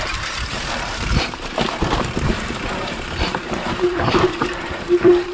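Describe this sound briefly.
Hardtail mountain bike riding fast downhill on a dry dirt trail strewn with bamboo leaves: tyres rolling over leaves and dirt, with frequent knocks and rattles from the bike over bumps and a low rumble of wind on the camera's microphone.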